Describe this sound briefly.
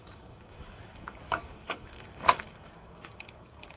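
Beef patty and its shredded cheddar-mozzarella cheese skirt sizzling hard on a hot flat-top griddle, with a few sharp scrapes and knocks.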